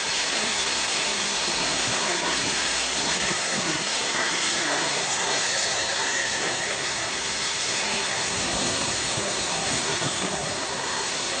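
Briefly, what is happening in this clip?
EMD GP50 diesel locomotive pulling a train of covered hoppers around a curve: the engine runs under load while steel wheels squeal against the rail in thin, drawn-out tones.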